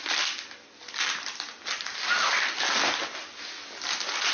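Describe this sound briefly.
Plastic zip-top compression bag crinkling and rustling in irregular bursts as it is zipped shut and pressed down by hand to push the air out through its bottom vent, squashing the sleeping bag inside.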